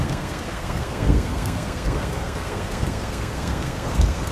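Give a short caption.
Steady heavy rain pattering on a car's windshield, heard from inside the car, with thunder rumbling low throughout.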